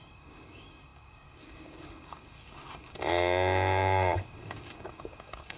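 A single moo from cattle, about a second long, starting about three seconds in and dropping slightly in pitch as it ends.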